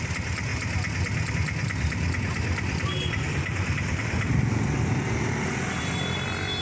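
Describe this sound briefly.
Steady street traffic noise, with motorcycle and other vehicle engines running past, mixed with indistinct chatter from people walking alongside.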